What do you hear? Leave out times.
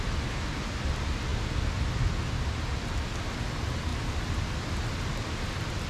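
Rain falling in a steady, continuous hiss.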